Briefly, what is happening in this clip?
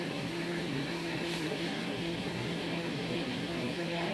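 Steady whirring hum of a small motor, with a constant low tone and even hiss that does not change.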